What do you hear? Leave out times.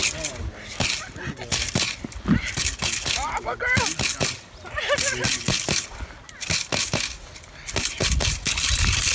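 Repeated sharp cracks of a training stick striking the ground and the bite suit while a 4.5-month-old German Shepherd puppy grips and tugs the suit.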